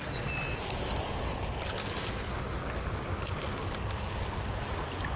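Wind rumbling on the microphone over the steady wash of a flowing stream, with a faint click about three seconds in.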